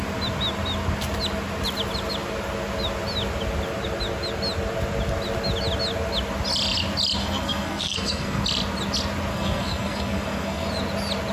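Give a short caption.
Young chicks peeping continually in short, high, falling chirps.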